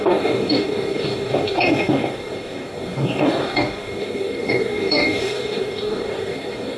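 Plastic syringe knocking against a glass tumbler while drawing up liquid gelatin: a handful of light clinks, some with a brief glassy ring, the loudest about four and a half seconds in. A faint steady hum runs underneath.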